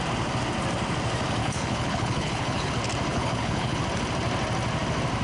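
Parked fire engines' diesel engines idling, a steady low rumble that does not change.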